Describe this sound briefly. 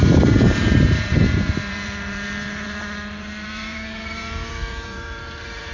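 Hirobo Freya radio-controlled model helicopter flying overhead.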